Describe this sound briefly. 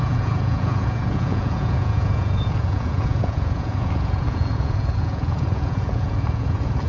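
Yamaha R15 V3 motorcycle ridden along a gravel track.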